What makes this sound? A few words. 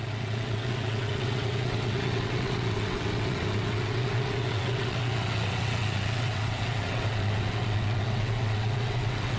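motorcycle engine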